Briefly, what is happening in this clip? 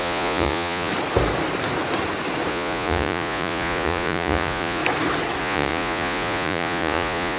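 Steady rushing noise of a waterfall pouring into a rock pool, with swimmers splashing in the water.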